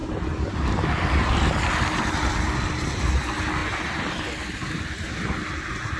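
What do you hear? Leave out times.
Wind rumbling and buffeting on the microphone of a moving e-bike, with road and tyre noise on wet asphalt; the hiss swells up and fades several times.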